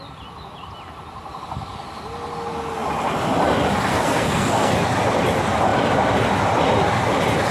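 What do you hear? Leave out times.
A two-unit AGC regional train passing at speed.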